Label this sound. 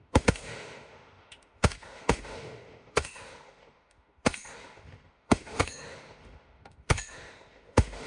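gun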